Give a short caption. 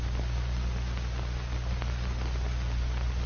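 Steady hiss with a low, constant hum: the background noise of an old film soundtrack, with no gunshots or other distinct events.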